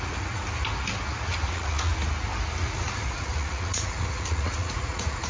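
Small wet clicks of a baby monkey sucking his thumb, coming irregularly with the sharpest about three and a half seconds in, over a steady low rumble.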